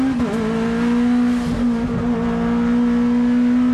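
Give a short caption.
Mitsubishi Lancer Evolution X race car's turbocharged 4B11 four-cylinder engine pulling hard, heard onboard. Its pitch climbs in each gear and drops again at the gear changes, several times over.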